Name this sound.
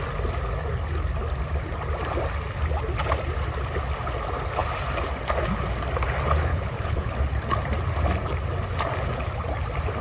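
stream water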